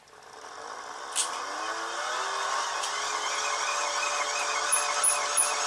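Hand-cranked megger (insulation tester) generator being cranked on its 500 V setting: a whirring gear whine that rises in pitch and loudness over the first two seconds as it spins up, then holds steady, with a light fast ticking joining near the end.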